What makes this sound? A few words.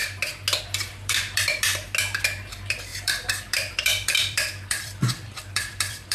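spoon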